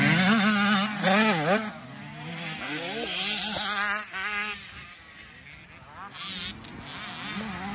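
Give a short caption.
Dirt bike engines revving as riders pass, the pitch rising and falling sharply with the throttle.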